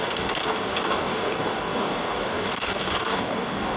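Bicycle pedals turned by hand, the drivetrain giving two short runs of rapid ratchet-like clicking, one about half a second in and a longer one near three seconds. The e-bike kit's motor does not start.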